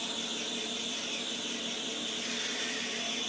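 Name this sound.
outboard motor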